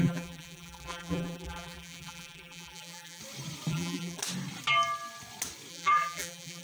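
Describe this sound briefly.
Onions frying in ghee in a large aluminium pot, sizzling as they are stirred and scraped with a long iron ladle.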